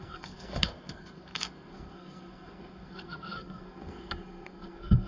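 Handling noise on a workbench: a few sharp clicks, then a cluster of low knocks near the end, the loudest sounds, over a steady low hum.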